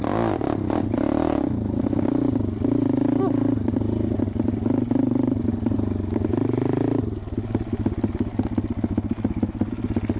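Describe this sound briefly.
WPB Beast 190 pit bike's single-cylinder four-stroke engine revving with a wavering pitch as it is ridden.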